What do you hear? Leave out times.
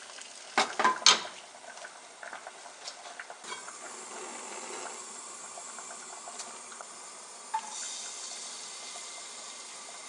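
Cooking on a gas stove: a pot of salted water boiling with a steady hiss, broken by sharp clinks and taps of metal chopsticks and utensils against the pot and a stainless frying pan as spaghetti is pushed in and stirred.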